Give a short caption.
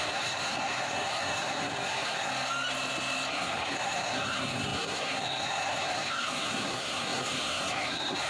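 The John Deere 997 ZTrak's Yanmar three-cylinder diesel engine running steadily.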